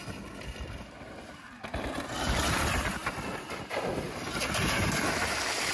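Electric dirt bike's wheels splashing through shallow water over rock, in two loud spells of spray starting about two seconds and about three and a half seconds in.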